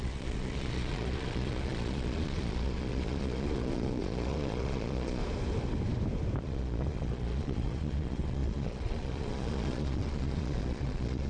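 Wind buffeting the microphone while riding a gravel bike along a dirt road, a steady low rumble mixed with the rolling of tyres on dirt.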